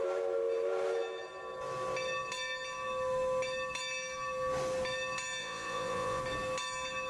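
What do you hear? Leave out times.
Standing 2-8-2 Mikado steam locomotive No. 45 venting steam: a steady hiss with a constant high whine.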